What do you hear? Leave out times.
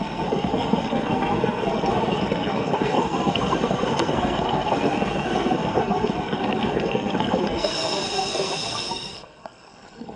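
Scuba diver breathing through a regulator underwater.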